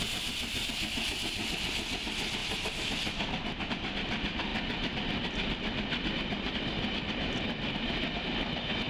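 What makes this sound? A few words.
steam train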